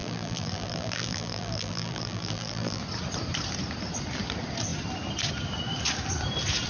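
A steady, high-pitched chorus of insects in open rice-field country, with a run of short high pips, about three a second, in the first half. Scattered sharp clicks and taps, like footsteps on a dirt path, punctuate it.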